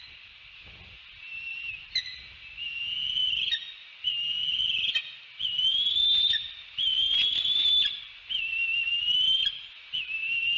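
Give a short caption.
Bald eagles calling.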